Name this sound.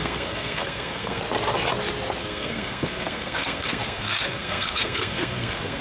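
cardboard handling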